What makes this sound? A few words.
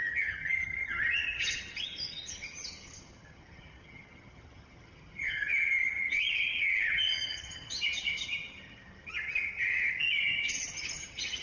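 bird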